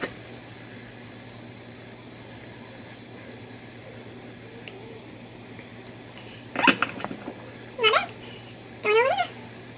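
A cat meowing twice near the end, short high-pitched mews that slide down in pitch and then hook upward. Just before them there is a brief clatter of small clicks and knocks.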